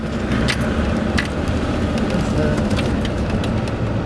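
Inside the cabin of a Land Rover Discovery 2 driving on a rough dirt track: the Td5 five-cylinder diesel engine running steadily under a low rumble of tyre and body noise, with a few sharp clicks.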